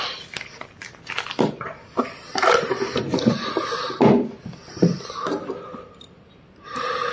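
Plastic-wrapped card-sleeve packs and cardboard card boxes being handled: irregular crinkling and rustling with scattered sharp taps, the loudest about four seconds in.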